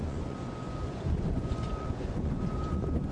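Wind buffeting the camera microphone, a loud, uneven low rumble. A faint high beep sounds three times, about a second apart.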